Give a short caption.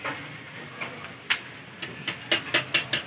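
Metal hand tools clinking and knocking against an engine as a wrench is worked at its base.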